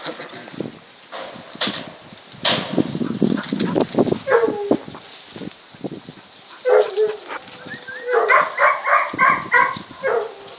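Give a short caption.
Setter dogs barking and yelping in quick runs of short, high calls.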